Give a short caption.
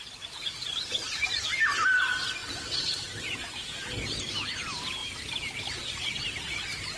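Small birds chirping and singing: repeated short whistled phrases and trills, many overlapping calls.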